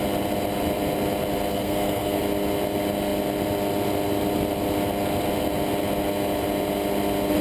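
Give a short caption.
Weight-shift microlight trike's engine and propeller running steadily in cruise flight, heard from on board as an unchanging drone.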